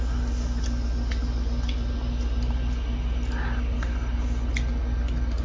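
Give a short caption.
Eating sounds: a metal fork clicking and scraping in a paper takeout box of spaghetti, with chewing, a few short scrapes standing out. A steady low hum runs underneath.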